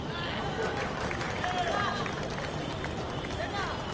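Short, scattered shouts and calls from distant voices on a football pitch, over steady open-air background noise.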